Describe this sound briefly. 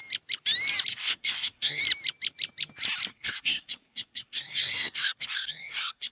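Bird-lure recording of small songbirds in an agitated, alarm-like chorus: prenjak lumut calls mixed with mangrove whistler (kancilan bakau) and olive-backed sunbird (sogok ontong) calls.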